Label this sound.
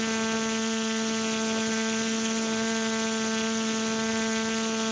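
model paramotor motor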